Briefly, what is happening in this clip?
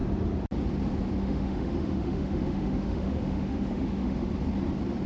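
Steady low drone of a ship's engine with a constant hum, heard from aboard a vessel working close alongside a berthing LPG tanker.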